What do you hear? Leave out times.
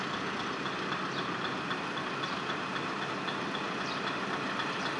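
A 1960s diesel railcar's engine idling steadily.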